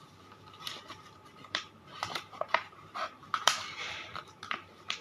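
Paper crinkling and crackling in short, sharp, irregular crackles as hands pull a folded paper boat open and press it flat, the loudest crackle about two-thirds of the way through.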